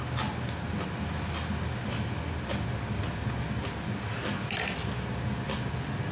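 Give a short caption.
Metal spoon clicking and scraping against a ceramic plate as food is scooped up.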